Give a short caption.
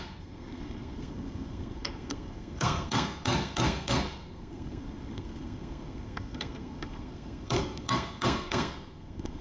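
Hammer tapping a roll pin punch, driving a steel roll pin through the drive coupling of a milling machine's knee power feed.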